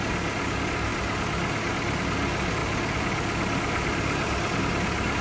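A car engine idling steadily at the battery while its charging system is being tested.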